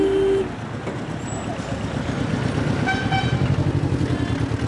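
A vehicle horn held, cutting off about half a second in, over engines running with a low fluttering rumble; a second, higher-pitched horn gives a short toot about three seconds in.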